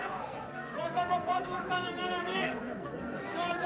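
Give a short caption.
A man talking loudly into a handheld microphone over the chatter of a surrounding crowd.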